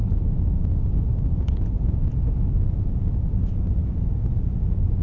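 Inside the cabin of an Airbus A380 on its takeoff roll: a loud, steady low rumble from its four Rolls-Royce Trent 900 engines at takeoff thrust and the wheels running down the runway.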